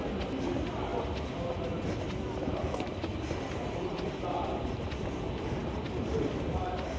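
Street ambience: wind rumbling on the microphone, with faint voices of passers-by and light footsteps on paving.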